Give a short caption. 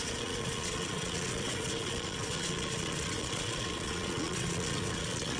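Filter King fryer oil filtration machine's 1/3 HP electric motor and pump running with a steady hum, drawing the last of the cooking oil out of the fryer vat through the suction wand.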